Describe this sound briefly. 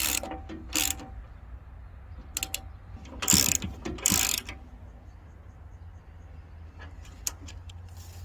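Steel quick-hitch coupler being fitted and bolted on: light metal clicks and rattles.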